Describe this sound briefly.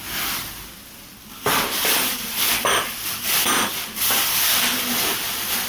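Rustling and handling noises.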